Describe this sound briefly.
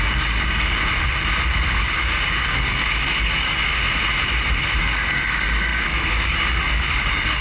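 Steady rush of wind and road noise on a motorcycle-mounted camera at cruising speed, with the bike's engine running faintly beneath.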